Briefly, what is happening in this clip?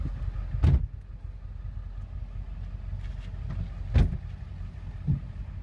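Ford F350's 7.3-litre Power Stroke turbo diesel idling as a steady low rumble, with several sharp knocks and thumps of someone climbing into the cab.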